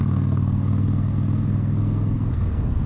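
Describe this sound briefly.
A 2017 Harley-Davidson Street Bob's Twin Cam 103 V-twin runs loud through straight Vance & Hines Short Shots exhaust while underway, heard from the rider's seat.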